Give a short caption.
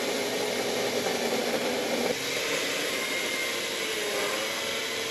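Imoum 6-inch cordless mini chainsaw with its brushless motor, running on an extension pole and cutting through a high dead branch. The motor's whine wavers in pitch as the chain bites into the wood.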